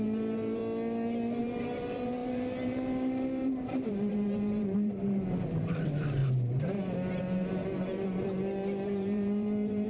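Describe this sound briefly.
Honda Civic Type-R rally car's 2.0-litre four-cylinder engine at high revs, heard from inside the cabin at full stage pace.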